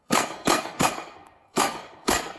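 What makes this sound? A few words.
gunshots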